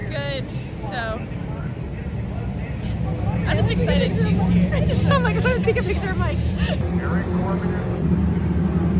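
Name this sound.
speech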